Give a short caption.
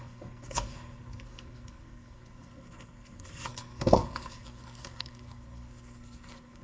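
Masking tape being handled and wrapped by hand around a bundle of thin jumper wires: soft crinkling with scattered small clicks and a few louder knocks, over a low steady hum.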